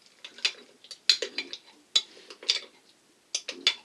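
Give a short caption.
A metal spoon scrapes and clinks against a glass measuring cup while stirring thick, partly melted plastisol.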